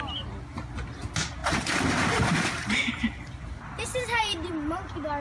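A sharp thud, then about a second of loud splashing water, as a child lands in a plastic kiddie pool. A child's high, wavering voice follows.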